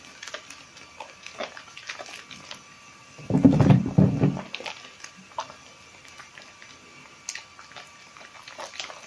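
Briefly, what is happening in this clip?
Hands squeezing and kneading soaked recycled soap in cold soapy water.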